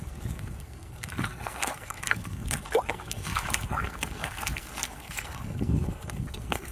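Hands squelching and sloshing through shallow mud and water, with irregular small splashes and wet slaps, a sharper one about three seconds in.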